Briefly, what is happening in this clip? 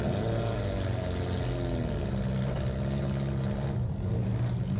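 Demolition derby car's engine running hard, heard from inside the gutted cabin, its pitch rising and falling over and over as the driver gets on and off the throttle.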